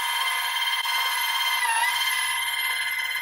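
Stand mixer motor starting up and running with a steady whine as its wire whisk beats flour into sweet potato pie filling. The pitch dips briefly about one and a half seconds in and begins to climb right at the end.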